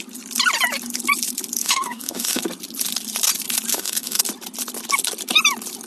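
Cardboard box being opened and foil-wrapped packets handled: crinkling and rustling packaging with scattered clicks and a few short squeaky scrapes.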